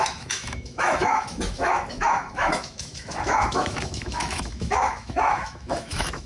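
Small dog barking over and over, about two barks a second.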